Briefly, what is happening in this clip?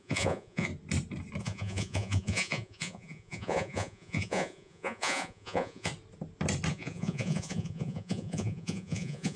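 Handling noise from the opened plastic-and-metal chassis of a Sharp GF-9494 boombox: irregular sharp clicks and knocks as it is lifted and turned over.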